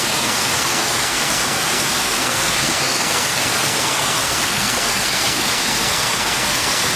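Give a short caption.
Mountain stream flowing steadily, an even wash of running water.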